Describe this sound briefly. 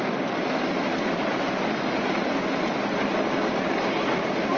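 Steady rushing cabin noise of a Boeing 767-300 airliner, airflow and jet engines heard from a window seat over the wing, on approach with the flaps extended.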